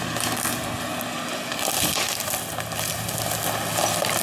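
Toyota Tacoma pickup creeping past at low speed, its engine running low and steady, with crackling and snapping from the tyres rolling over twigs and dry forest litter, sharpest about two seconds in.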